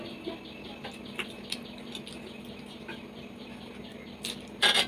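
Soft chewing and small wet mouth clicks of someone eating rice and boiled vegetables by hand, then a short rustling, scraping noise about four and a half seconds in, the loudest sound, as fingers work the rice on the plate.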